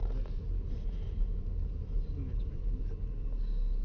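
Steady low rumble of a Holden Commodore's engine and tyres heard from inside the cabin while it is being driven through a turn.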